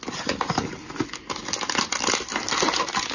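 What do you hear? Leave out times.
Cardboard blind box being opened and a foil blind bag pulled out and handled, with irregular crinkling and rustling.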